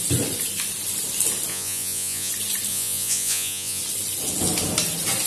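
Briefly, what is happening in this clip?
Tap water running steadily into a sink, the stream splashing over a spinning reel held beneath it.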